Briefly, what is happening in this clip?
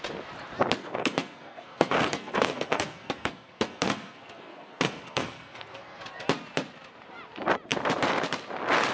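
Aerial fireworks shells bursting in a dense run of sharp bangs and crackles. They come in thick clusters separated by short, quieter spells.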